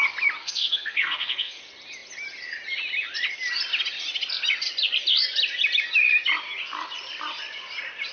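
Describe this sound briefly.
Woodland birdsong.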